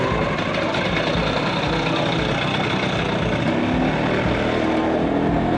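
Vintage motor scooter's small two-stroke engine running steadily as the scooter rides past at low speed.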